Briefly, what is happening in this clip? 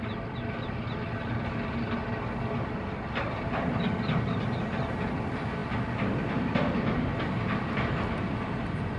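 A steady mechanical rumble with a hum of several held tones, continuous throughout.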